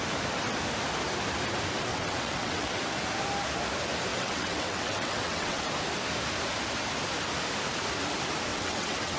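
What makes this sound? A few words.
waterfall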